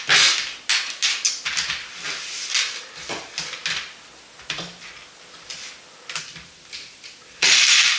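LEGO plastic pieces and baseplates being handled on a desk: scattered light clicks and rattles, thinning out midway. About seven seconds in comes a louder scraping rustle lasting about a second and a half.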